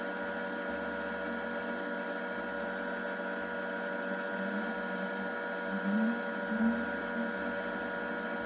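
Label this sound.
machine hum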